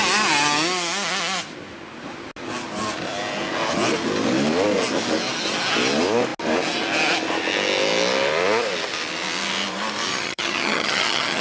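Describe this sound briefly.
Motocross bikes' engines revving up and down as they ride the track, several overlapping at once, with rising and falling pitch as riders open and close the throttle.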